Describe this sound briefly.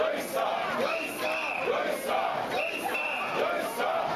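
A crowd of mikoshi bearers shouting and chanting together in a steady rhythm, loud and continuous, as they carry the shrine.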